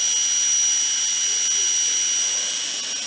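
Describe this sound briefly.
Workshop background sound: a steady high-pitched machine whine over a hiss.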